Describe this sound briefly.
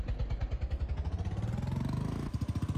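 Royal Enfield Bullet 350's single-cylinder engine running on the move through slow traffic.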